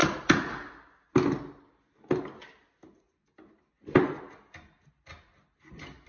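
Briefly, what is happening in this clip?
Hammer blows on a wood chisel chopping out a shallow mortise for a newel post fastener plate.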